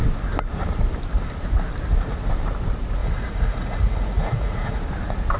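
Wind buffeting the microphone as a low rumble, with a single sharp click about half a second in.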